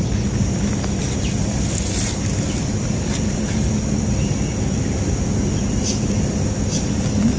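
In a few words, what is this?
insect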